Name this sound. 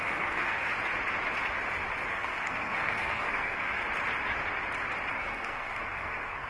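paper rustling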